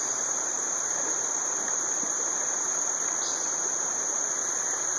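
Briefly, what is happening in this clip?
Steady outdoor ambience: a continuous high-pitched insect drone over an even rushing background noise.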